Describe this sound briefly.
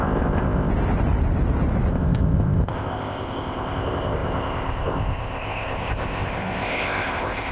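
Jet engines of a low-flying military formation, a large four-engine jet with fighter jets, rumbling overhead, with high engine whines that fall in pitch as the aircraft pass.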